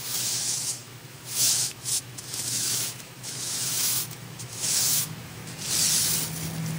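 A hand brushing across a reversible sequin pillow, the flip sequins rustling over in a series of short, hissy swishes, one per stroke.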